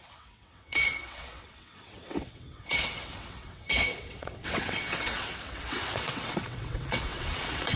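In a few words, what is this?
chopping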